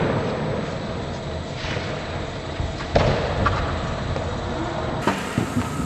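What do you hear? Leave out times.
Tennis balls struck by rackets in a volley rally, with bounces on the hard court.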